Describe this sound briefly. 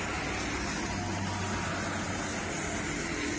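Steady noise of road traffic.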